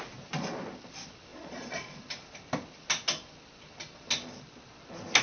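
A string of short knocks and clicks as a person moves about the room and flips a wall light switch off. The two sharpest clicks come close together about two-thirds of the way through, and another comes just before the end.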